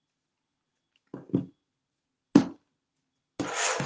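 A deck of tarot cards being cut into piles and set down on a desk: two soft taps about one and a half seconds in, a sharper, louder tap a second later, then more card handling near the end.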